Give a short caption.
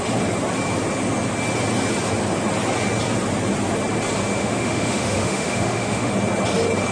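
Steady hum and whir of battery pack assembly line machinery, with a thin, steady high-pitched whine over it and a few faint clicks.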